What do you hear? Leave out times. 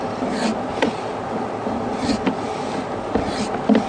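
Sewer-inspection camera and push cable being fed down a clay main sewer line.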